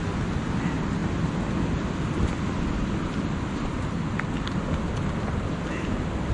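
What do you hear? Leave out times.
Wind on the microphone: a steady, continuous low rush.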